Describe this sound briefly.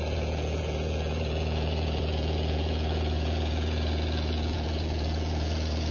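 Boat engine running steadily at low speed.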